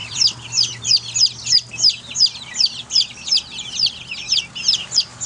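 A brooder full of young chicks peeping continuously: many overlapping, high-pitched peeps, about three a second.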